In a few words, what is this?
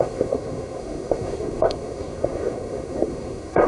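kitchen knife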